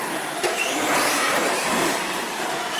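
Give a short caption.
Electric radio-controlled monster trucks running on an indoor carpet track: motor whine rising and falling with the throttle over tyre noise, with occasional knocks from jumps and landings.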